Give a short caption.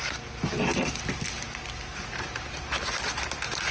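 Plastic packaging bags and wrapping being handled by hand on a table: irregular crinkling and rustling of thin plastic, with small taps and clicks as items and stickers are pressed and set down.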